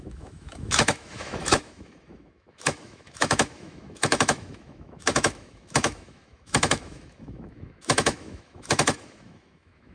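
Belt-fed machine gun firing about ten short bursts of a few rounds each, roughly a second apart, returning fire.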